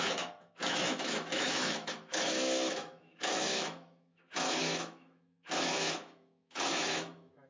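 A handheld power tool, such as a drill-driver, run in about nine short trigger bursts roughly a second apart, each winding down at its end, as bolts are driven home on a tractor roll bar.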